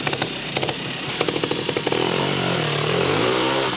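Two-stroke trials motorcycle engine ticking over with a rapid popping. About two seconds in it is revved up and down for a couple of seconds.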